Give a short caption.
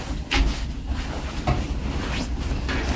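Clothes being rummaged and pulled from a cabin wardrobe.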